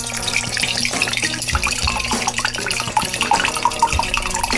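A drink pouring from a plastic bottle into a glass pitcher, splashing steadily as the pitcher fills.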